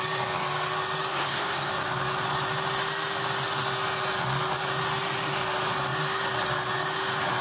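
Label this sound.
chainsaw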